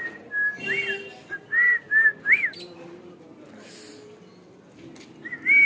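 Whistling: a run of clear whistled notes, short steady tones broken by quick rising-and-falling swoops, over the first three seconds, then a pause and one more swooping note near the end.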